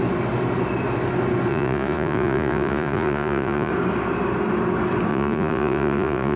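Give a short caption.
A steady, even mechanical hum.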